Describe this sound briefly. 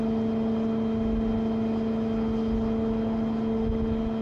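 Tilt table's drive running with a steady hum while it slowly raises the table, with a few faint knocks along the way.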